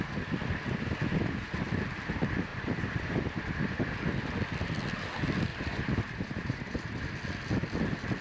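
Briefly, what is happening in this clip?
Heavy wind buffeting on a racing cyclist's onboard camera microphone at about 33 mph, a constant rushing roar with a steady high whir from the track bikes riding close by.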